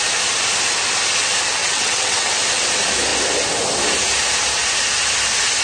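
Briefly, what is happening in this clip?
Pressure washer jet spraying a perforated metal mesh panel.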